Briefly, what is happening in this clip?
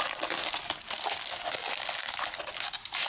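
Plastic shrink wrap on a cardboard box being torn open and crumpled.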